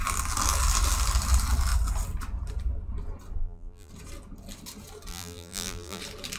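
A dry rustling or scraping noise for about two seconds, followed by scattered light clicks and taps.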